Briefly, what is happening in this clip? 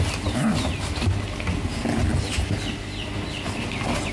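Five-week-old Staffordshire bull terrier puppies making small noises as they play-wrestle.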